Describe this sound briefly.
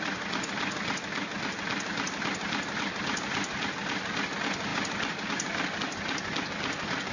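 Web offset printing press and web stacker running at production speed: a loud, steady mechanical din with a dense, rapid clicking over it as the cut sheets are fed out in an overlapping stream.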